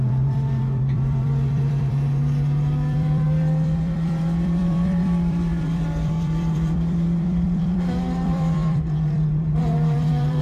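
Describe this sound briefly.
Turbocharged Acura Integra Type R engine under hard track driving, heard from inside its cabin.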